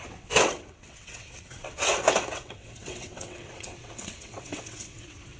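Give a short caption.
Scattered metallic clinks and clanks of steel parts on a truck differential carrier as the locking bolts for the bearing caps are fitted by hand.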